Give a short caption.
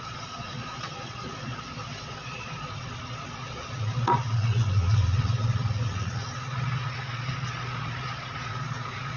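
Saba bananas frying in oil in a pan, with a steady faint sizzle.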